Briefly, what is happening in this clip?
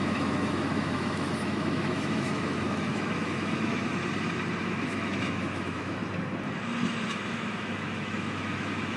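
Diesel crawler dozer spreading dirt fill, with a skid-steer loader working alongside.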